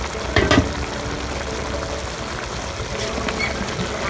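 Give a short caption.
Chicken and sauce simmering in a wok, a steady bubbling sizzle.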